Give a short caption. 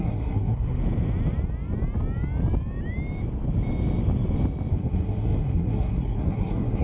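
Paraglider variometer beeping rapidly, signalling a climb in a thermal, its pitch sagging and rising with the strength of the lift, over steady wind rush on the microphone.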